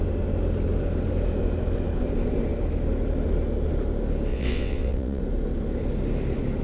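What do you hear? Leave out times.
BMW R 1250 GS Adventure boxer-twin engine running through an aftermarket Remus Hawk exhaust while riding along.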